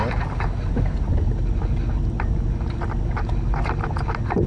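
Steady low rumble of a fishing boat on the water, with faint hum, scattered small clicks of tackle handling, and two louder knocks near the end.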